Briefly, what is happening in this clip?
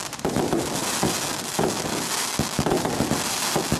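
Absolute Fireworks Starburst 50-shot cake firing: a continuous rapid run of shots and bursts.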